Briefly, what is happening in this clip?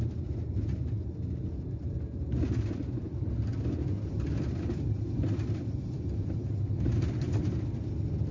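Scania K410 coach's rear-mounted DC13 inline six-cylinder diesel running at road speed, a steady low drone heard from inside the upper deck.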